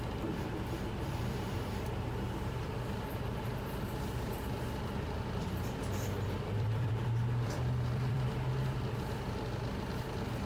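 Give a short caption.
Isuzu Erga city bus's four-cylinder turbodiesel heard from inside the cabin, running steadily at a low drone.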